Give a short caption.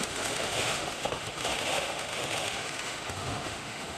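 Crumpled wrapping paper rustling and crackling as it is gathered up and stuffed into a plastic trash bag.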